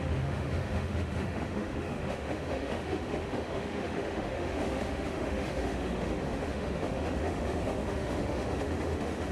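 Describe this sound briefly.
A mixed freight train of tank cars, hoppers and boxcars rolling steadily past at close range: a loud, continuous rumble of steel wheels on the rails, with a few sharp clicks as the wheels cross the rail joints.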